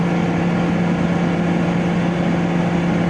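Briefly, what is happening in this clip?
Truck-mounted mobile crane's diesel engine running steadily close by, holding a steady pitch that shifts slightly a few times.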